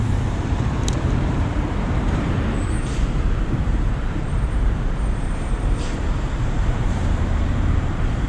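Steady low rumble of outdoor background noise, a mix of wind on the microphone and distant road traffic, with a few faint ticks.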